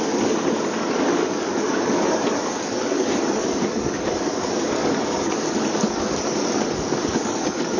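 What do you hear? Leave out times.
Ridable live-steam miniature locomotive and its riding cars running along the track: a steady clatter of small wheels on the rails.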